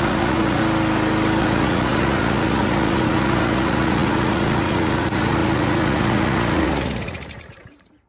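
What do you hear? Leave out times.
Honda-engined Troy-Bilt TB240 walk-behind mower running at a steady speed just after starting.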